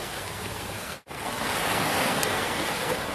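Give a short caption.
Sea surf.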